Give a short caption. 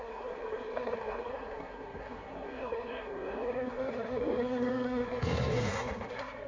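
A1GP single-seater race cars' engines revving, several at once, the pitch rising and dropping back again and again as they accelerate and change gear.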